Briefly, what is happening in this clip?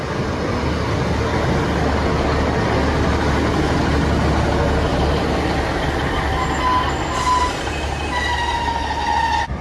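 A run of diesel multiple-unit trains. One passes close by.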